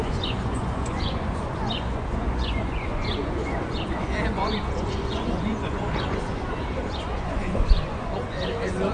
Aareschwimmer.innen, Ausstieg aus dem Fluss im Marzilibad, Temperatur der Aare 16 Grad, Aussentemperatur 21 Grad, Es ist so kalt, dass die Arme und Beine nicht mehr spürbar sind